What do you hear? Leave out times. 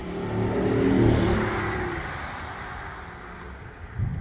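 A car driving past on the street.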